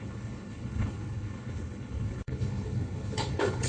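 Stir-frying rice noodles and vegetables in a wok: a low steady rumble, then near the end a few sharp scrapes and clacks of a spatula against the metal wok, the loudest about three and a half seconds in.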